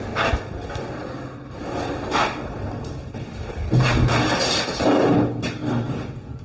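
A large sheet of sheet metal being slid and shifted by hand on a steel table: metal scraping on metal, with several knocks and clanks, the loudest about three and a half to five seconds in.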